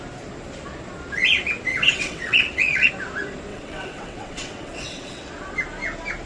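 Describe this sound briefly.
Pet parrots calling.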